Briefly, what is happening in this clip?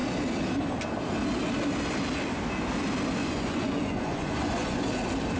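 Norfolk Southern freight train of autorack cars passing at speed: a steady, loud rumble of steel wheels on the rails, with repeated clacking as the wheels cross the rail joints.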